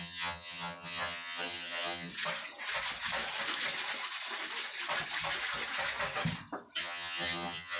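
Water running from a kitchen tap and splashing into a sink. It breaks off briefly about six and a half seconds in, then stops with a sharp click near the end.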